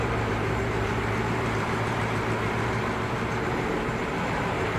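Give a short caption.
Caterpillar marine diesel engine running steadily in the boat's engine room, a loud even drone with a constant low hum.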